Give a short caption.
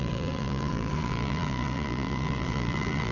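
Petrol engine of a Graden sand-injection scarifier running steadily as its blades slice grooves into a golf green and sand is fed in behind them.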